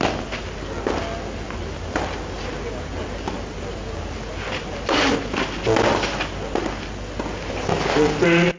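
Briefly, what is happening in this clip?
Tennis ball being struck by rackets and bouncing on a clay court during rallies: a series of sharp pops.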